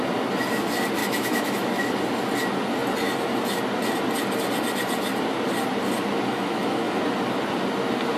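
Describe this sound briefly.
A brush scrubbing a paint-stripped lathe part over a bucket of soapy water, in short spells of quick rasping strokes. Under it, a propane torpedo heater runs with a steady rushing noise.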